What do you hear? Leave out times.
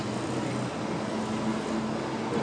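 Hong Kong double-decker electric tram running along its street track: a steady rumble of steel wheels on rails under a low hum that shifts in pitch.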